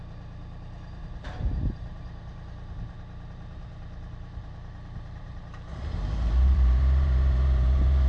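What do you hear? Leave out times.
Construction machinery's engine running steadily.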